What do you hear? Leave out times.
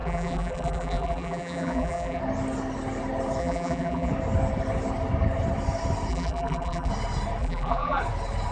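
Crane engine running steadily under load while it holds a suspended precast concrete column.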